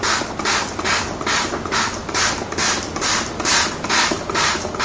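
Gerard Cosmetics Slay All Day setting spray pumped from its bottle in quick repeated spritzes, about three a second, each one a short hiss of mist.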